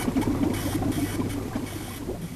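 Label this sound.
room tone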